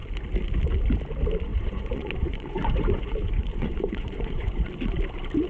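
Muffled water noise recorded underwater, a steady low rumble scattered with small irregular gurgles and blips from water moving around the camera.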